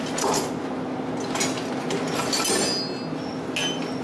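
A few scattered light metallic clinks and knocks, about a second apart, one leaving a brief high ring: a chainsaw round file and small hand tools being handled as the dull file is swapped for a fresh one.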